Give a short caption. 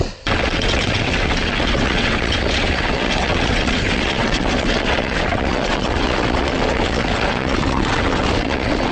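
Wind buffeting on the microphone of a camera carried on a moving mountain bike.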